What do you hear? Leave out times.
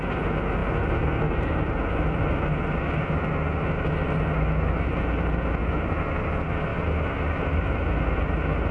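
Volvo B7RLE bus's six-cylinder diesel engine and engine cooling fan running steadily, heard from inside the passenger saloon near the rear.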